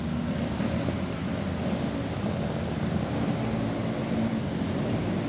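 Several outlaw kage karts' small engines running at racing speed on a dirt track: a steady, loud droning of more than one engine, the pitch wavering as the karts go by.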